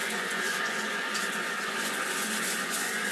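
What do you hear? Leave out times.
Drum concrete mixer running.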